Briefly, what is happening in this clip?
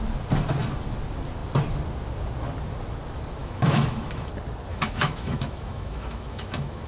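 Metal knocks and clicks from a Winnerwell Nomad View box stove being handled and set up: its body set down, its folding legs swung out and its door opened.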